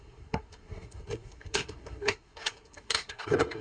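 3D-printed plastic parts clicking and clacking as they are handled and fitted together: a handle piece pressed onto the box lid, then the lid set onto the box. Irregular sharp clicks, a few louder ones in the middle and near the end.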